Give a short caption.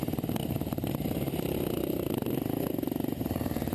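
Off-road dirt bike engine running close up, its revs rising and falling as it climbs and rides a rough single track, with clatter and knocks from the bike over the bumpy ground.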